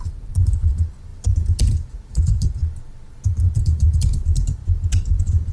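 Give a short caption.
Typing on a computer keyboard in irregular bursts of keystrokes with short pauses, and a few louder single key strikes.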